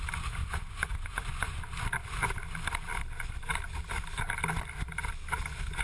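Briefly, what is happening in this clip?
Windsurf board sailing at speed, heard from an action camera on the boom.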